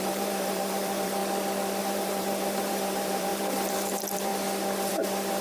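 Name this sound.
room tone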